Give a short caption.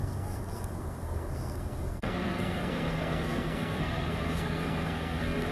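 Steady road and engine noise inside a moving car's cabin, heaviest in the low rumble.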